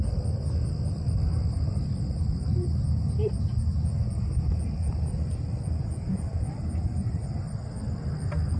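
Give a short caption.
Field insects trilling steadily in a pasture: one continuous high trill with a faster, evenly pulsing trill above it, over a low rumble.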